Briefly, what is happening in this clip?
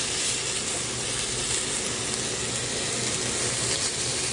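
Smoked bacon lardons sizzling steadily as they fry dry in a frying pan with no added fat, while being turned over with a wooden spatula.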